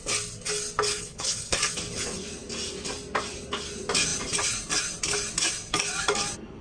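Dry mung beans being stirred with a spatula in a metal frying pan as they toast, the beans rattling and scraping against the pan in repeated strokes, about two or three a second. The stirring stops near the end.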